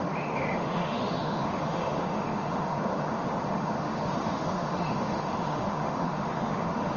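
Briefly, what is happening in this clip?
Woodland ambience.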